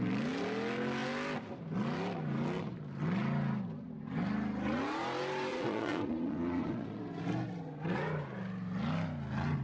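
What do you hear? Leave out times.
Formula offroad buggy's engine revving hard with its pitch sweeping up and down over and over as the throttle is worked on a steep dirt climb.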